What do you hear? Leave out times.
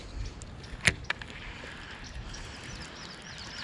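Baitcasting reel being cranked to retrieve line after a cast: a faint, even gear whir with a few sharp clicks.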